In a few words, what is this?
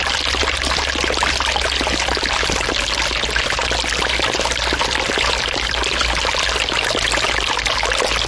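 stream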